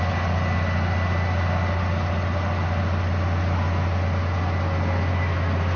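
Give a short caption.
Komatsu D58P crawler bulldozer's diesel engine running steadily as the machine pushes wet soil.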